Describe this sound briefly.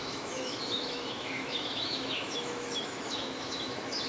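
Small songbirds chirping and singing without pause, many quick repeated notes, over a faint steady background noise.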